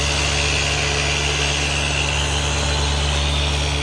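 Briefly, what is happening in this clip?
Broom-handle rounding machine running with a steady hum and hiss as its rubber feed rollers carry a wooden handle through.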